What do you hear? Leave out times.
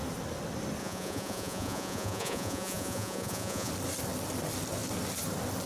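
Wooden spoon stirring risotto rice with chopped dried porcini in a copper saucepan on a gas burner, making a few short scrapes against the pan.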